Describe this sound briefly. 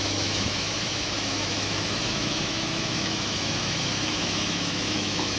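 Sany SY215C excavator's diesel engine running with a steady low drone and hiss as it works its boom and bucket.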